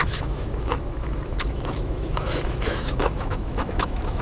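Metal spoons scraping and clicking against metal platters of fried rice, with chewing. Sharp clicks come at irregular intervals, with a longer scrape about three seconds in.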